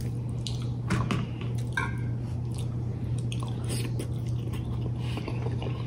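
Close-up chewing and mouth sounds of a person eating, with scattered short clicks and smacks, the most distinct about a second and a half and one and a half seconds in. A steady low hum runs underneath.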